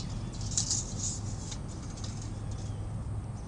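A few short scraping, rattling handling sounds, loudest about half a second in, over a low steady outdoor hum, as a man climbs onto a trampoline and pulls out a tape measure.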